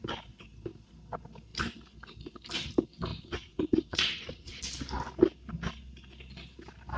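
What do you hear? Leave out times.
Close-miked eating: soft, irregular crunching and chewing with scattered bites and mouth smacks.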